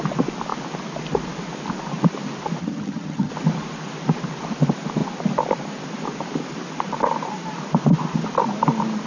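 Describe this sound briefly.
Muffled underwater sound picked up by a submerged camera.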